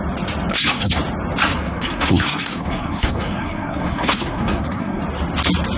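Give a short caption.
A kitten's paws and claws on a sisal-rope cat tree as it bats and climbs after a dangling toy: about eight short scratches and taps, spaced irregularly, over a low steady hum.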